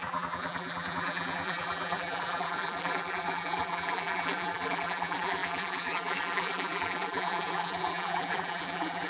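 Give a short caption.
Two-wheel power tiller's single-cylinder diesel engine running steadily under load while rotary tilling, with a rapid, even firing beat.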